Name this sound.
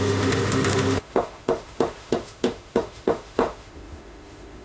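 machine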